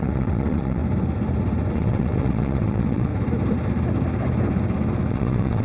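Small motorboat engine running steadily, an even low hum with no change in speed.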